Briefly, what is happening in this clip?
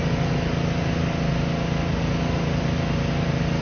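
A steady low mechanical hum, with several sharp clicks of metal tools against the belt and pulley.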